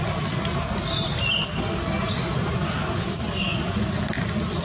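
Short high animal chirps, about one a second, alternating between two pitches, over a steady low rumble, with a couple of faint clicks about four seconds in.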